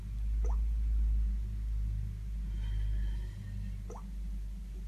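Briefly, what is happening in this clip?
Samsung Galaxy Core Prime's touch sounds.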